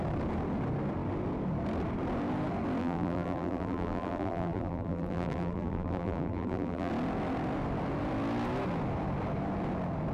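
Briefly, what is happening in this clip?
Motocross bike engine running hard, its pitch rising and falling over and over as the throttle opens and closes through the race.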